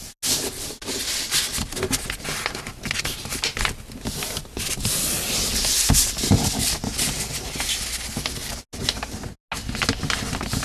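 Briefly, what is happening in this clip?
A sheet of paper being folded into a paper airplane on a cardboard surface: uneven rustling and crinkling as the paper is handled, folded and pressed flat, with scattered sharp taps.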